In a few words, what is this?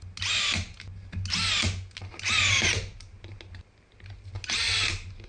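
cordless drill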